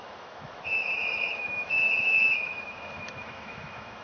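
Diesel railcar sounding two short, high-pitched horn blasts, the second trailing off into a fainter held tone, over a steady low background rumble.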